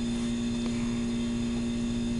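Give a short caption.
Steady electrical hum, one low tone with fainter higher tones, over a faint hiss.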